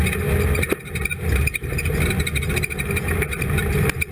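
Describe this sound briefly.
Dirt-track race car engine running hard at racing speed, heard onboard from inside the roll cage, with a wavering pitch and a few brief dips where the driver eases off.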